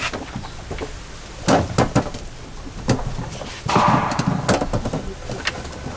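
Round eggplants being handled on a wooden table: several separate knocks as they are picked up and set down against the boards and each other, with a brief rustle in the middle.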